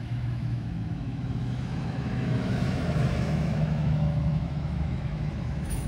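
Steady low engine idle heard from inside a stopped car, with a vehicle passing about two and a half seconds in, its noise swelling and fading.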